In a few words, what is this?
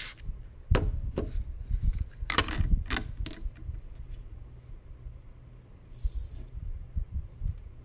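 cordless screwdriver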